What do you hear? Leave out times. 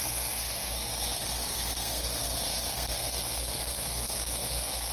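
Hamburger steak patties sizzling in hot oil in a frying pan, a steady crackling hiss.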